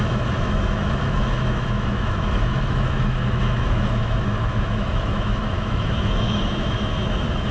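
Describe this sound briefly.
Heavy wind noise buffeting the microphone at track speed on a Yamaha MT-09, with the bike's inline three-cylinder engine faintly underneath, its pitch drifting as the rider works the throttle.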